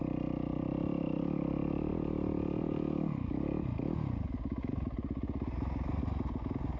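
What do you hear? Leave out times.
Yamaha YZ250F four-stroke dirt bike engine.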